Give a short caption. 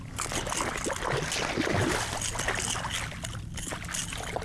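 Hooked speckled trout thrashing at the water surface beside the angler, a run of irregular splashes and sloshes as it is drawn in on the line.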